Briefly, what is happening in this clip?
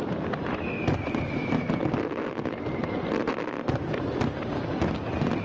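Fireworks display: aerial shells bursting in a dense, unbroken barrage of bangs and crackle.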